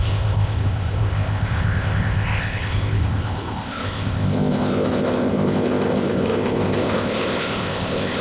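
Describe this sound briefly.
Regional passenger train approaching along the station platform.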